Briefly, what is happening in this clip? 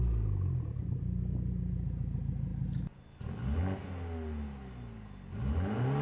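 BMW M135i F40's 2.0-litre turbocharged four-cylinder revved through a Cobra Sport particulate-filter-back performance exhaust. Four sharp blips rise quickly and fall away slowly.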